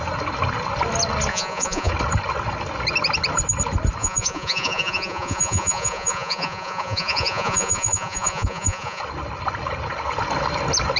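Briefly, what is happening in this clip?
Kolibri ninja (purple-throated sunbird) singing: a long run of thin, high chirps and quick falling whistles.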